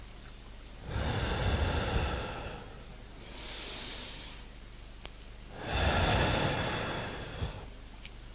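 A man breathing slowly and deeply close to a handheld microphone, in a paced deep-breathing exercise: two long breaths with a low rumble of air on the microphone alternate with two shorter hissing breaths.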